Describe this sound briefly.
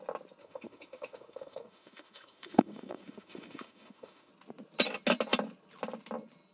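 Fingers rubbing and scraping old emery-paper glue residue off a bare metal grinding disc, rolling it up in irregular bursts of short strokes.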